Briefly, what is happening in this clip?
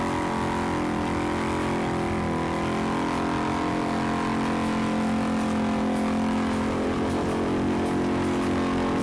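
Polaris RZR side-by-side's engine running at steady high revs while stuck deep in mud, its wheels churning; the pitch dips and wavers briefly now and then.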